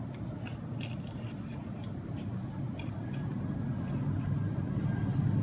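A few faint light metal clicks as the shift cam of a Sturmey-Archer C30 internal gear hub is handled and slid down the axle, over a steady low hum.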